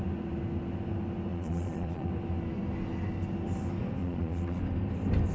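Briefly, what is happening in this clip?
Caterpillar 320 hydraulic excavator's diesel engine and hydraulics working steadily under load, heard from inside the cab, while it digs sticky wet clay and loads it into a dump truck.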